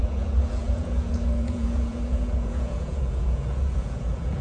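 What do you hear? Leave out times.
Schindler hydraulic elevator car in motion: a steady hum over a low rumble.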